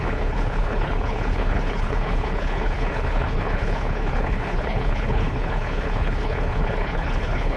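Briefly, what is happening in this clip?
Peterbilt V100 rotator wrecker's diesel engine running steadily, kept running to power the boom hydraulics during the lift.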